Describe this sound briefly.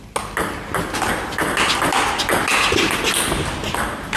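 Table tennis rally.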